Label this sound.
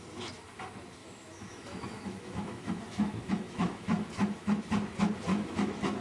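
steam locomotive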